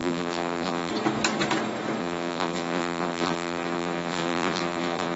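Samsung CLP-315 colour laser printer starting up after being switched back on: faint, irregular clicks and ticks, a few a second, over a low steady hum.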